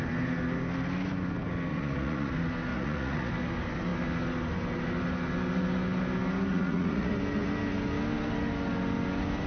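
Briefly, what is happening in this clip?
Ski-Doo MXZ Blizzard snowmobile engine running under way, its pitch climbing and falling several times as the throttle is opened and eased, over a steady rush of track and wind noise.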